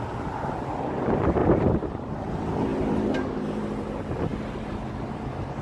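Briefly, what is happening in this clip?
Cars driving across a level crossing.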